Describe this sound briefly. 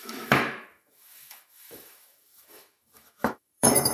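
A cloth rag rubbed in strokes along a wooden board.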